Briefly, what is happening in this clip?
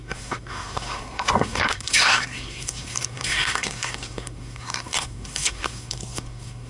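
Pages of a paper graphic novel being turned by hand.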